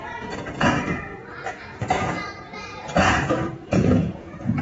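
Dishes being washed by hand: glass bowls and containers knocking and clinking against a plastic basin and a stainless steel sink, a series of separate clatters a second or so apart.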